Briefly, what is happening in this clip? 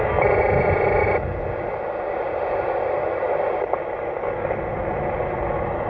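Uniden Grant XL CB radio on receive over a skip band: a steady wash of static and band noise with faint, garbled distant voices.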